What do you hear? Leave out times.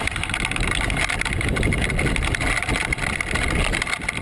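Downhill mountain bike rattling and rumbling over a rocky trail, with wind buffeting the camera's microphone.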